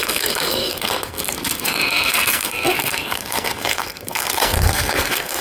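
Foil Pokémon card booster pack wrapper crinkling and tearing as it is worked open by hand, with a dull thump about four and a half seconds in.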